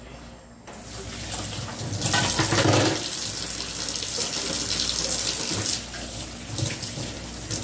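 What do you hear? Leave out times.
Kitchen tap running into a stainless steel sink while a spoon is scrubbed with a sponge under the stream.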